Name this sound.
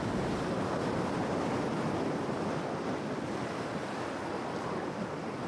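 ocean waves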